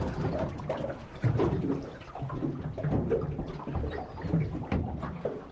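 Seawater sloshing and splashing against the side of a small boat, with irregular surges and a sharp knock about five seconds in.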